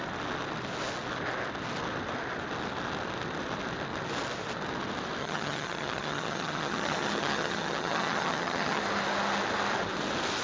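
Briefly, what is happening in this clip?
Radio-controlled model airplane in flight, heard from a camera mounted on the plane: a steady rush of propeller and wind noise with a few short crackles.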